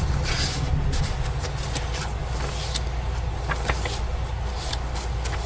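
Paper rustling and a few soft clicks as the pages and a paper tag of a thick handmade journal are handled and turned, over a steady low hum.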